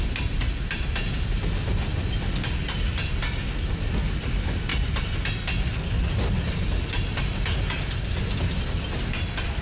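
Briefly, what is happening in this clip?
Empty aluminum coal gondolas of a BNSF unit train rolling past, their steel wheels clicking over the rail joints in a constant stream of sharp clicks over a steady low rumble.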